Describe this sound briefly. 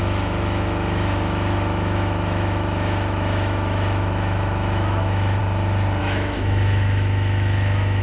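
Hydraulic power unit of a vintage wool press running steadily, with a strong low hum, while the rebuilt rams are cycled up and down to work the air out of the system.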